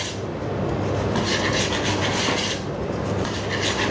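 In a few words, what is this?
knife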